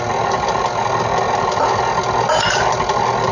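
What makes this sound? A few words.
stand mixer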